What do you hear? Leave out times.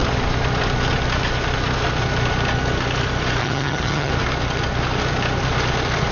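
Heavy farm machinery running steadily: the engines of potato harvesters and tractors in the field.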